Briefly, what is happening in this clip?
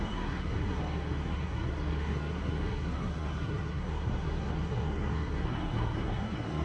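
42 hp LS compact tractor's diesel engine running steadily close by, with a constant high whine over the engine note.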